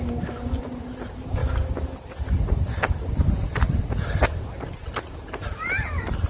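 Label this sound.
footsteps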